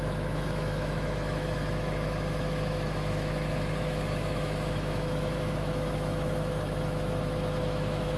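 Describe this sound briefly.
Massey Ferguson 385 4x4 tractor's diesel engine running steadily under load while it drives a rotavator through the soil.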